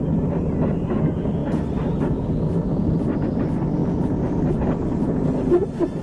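Luge cart rolling down the track: a steady rumble with quick clattering clicks from the wheels.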